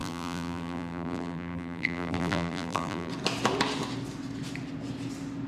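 Kitchen handling sounds as instant coffee is tipped from a jar into a plastic bowl and bottles are picked up from a granite counter: a few sharp clicks and taps, one about two seconds in and several around three and a half seconds, over a steady low hum.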